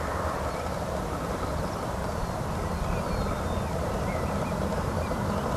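Steady rumble of a Boeing 747-400 freighter's four jet engines on final approach, growing slowly louder as it nears, with a low hum coming in near the end. Small birds chirp faintly over it.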